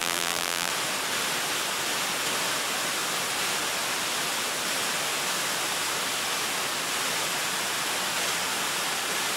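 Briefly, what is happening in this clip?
Small waterfall tumbling down a rocky slope: a steady, even rush of falling water.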